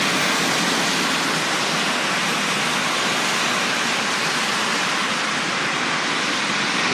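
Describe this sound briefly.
Road traffic on a busy highway.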